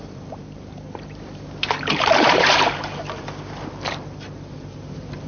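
A hooked carp thrashing and splashing at the surface as it is drawn into a landing net, with a burst of splashing about one and a half seconds in that lasts about a second. A short sharp knock follows a little later.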